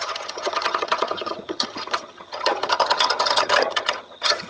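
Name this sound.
screwdriver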